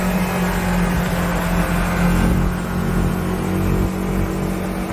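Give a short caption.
Engine of a side-by-side UTV running steadily at cruising speed, heard from inside its open cab with wind and road noise.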